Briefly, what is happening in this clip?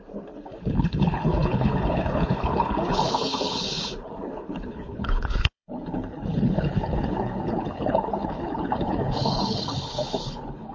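Scuba diver's breathing through a regulator, heard underwater.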